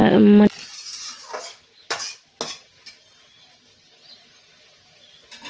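A woman's voice briefly, then faint sizzling of food frying in a wok, with a few sharp clinks of a metal utensil against the pan and a short clatter near the end.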